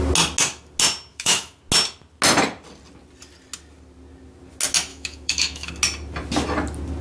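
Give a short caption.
Hand hammer striking a metal hinge on a steel anvil, cold-bending it to a radius: a run of sharp ringing blows, a short lull with light metal clinks as the hinge is turned over.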